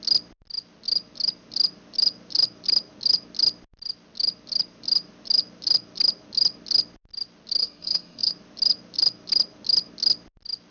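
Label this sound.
cricket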